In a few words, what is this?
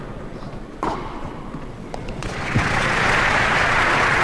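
crowd applause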